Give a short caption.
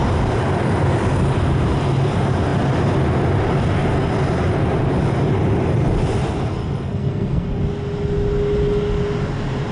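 KC-135R Stratotanker's CFM56 (F108) turbofan engines running at taxi power as the tanker rolls past: a steady jet rush with whining tones.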